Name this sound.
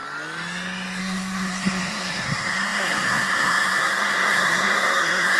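snowmobile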